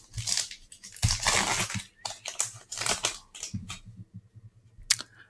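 Foil wrapper of a football trading-card pack crinkling and tearing as it is ripped open, for about four seconds. A single sharp tap follows about four and a half seconds in.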